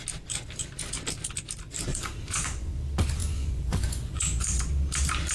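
Clicky blue-switch keys on an Aukey mechanical keyboard pressed in quick, irregular runs during gaming. There is a short lull a little over one and a half seconds in before the key presses resume.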